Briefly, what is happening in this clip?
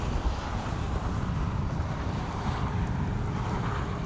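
Storm field noise: steady wind on the microphone with rain, changing across several cuts.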